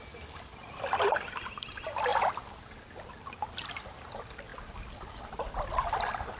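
A steady hiss cuts off right at the start, leaving near silence with faint small waves lapping and trickling at the water's edge of a sandy shore.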